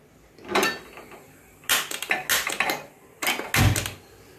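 Hand-held stainless steel spark gas lighter clicking several times in quick succession at a gas stove burner. A louder burst follows about three and a half seconds in, as the burner lights.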